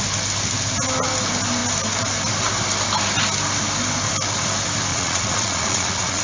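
Sliced shiitake mushrooms and celery sizzling in a frying pan with garlic and herbs: a steady frying sizzle that cuts off suddenly near the end.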